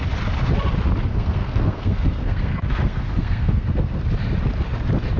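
Wind buffeting an action camera's microphone on a fast mountain-bike descent, with the continuous clatter and rumble of the bike's tyres and frame over rough, rocky ground.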